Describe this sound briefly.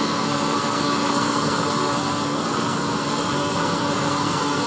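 New Holland CR combine harvester running steadily while cutting wheat and unloading grain, with a John Deere tractor running alongside; a constant engine and machinery drone that grows gradually louder as the machines approach.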